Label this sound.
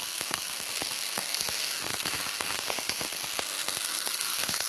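MIG welder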